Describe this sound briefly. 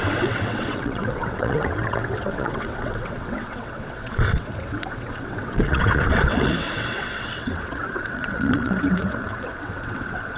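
Underwater dive sound.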